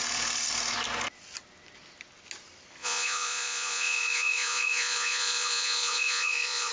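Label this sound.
power tools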